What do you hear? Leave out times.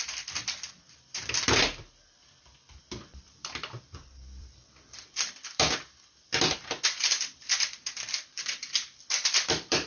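A 3x3 speed cube being turned fast one-handed: long runs of rapid plastic clicking and clacking, broken by short pauses between solves.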